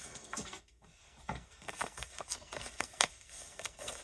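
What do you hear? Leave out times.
Paper and card being handled and sorted through, with a scatter of light rustles and taps.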